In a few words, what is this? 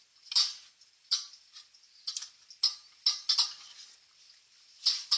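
spoon and bowl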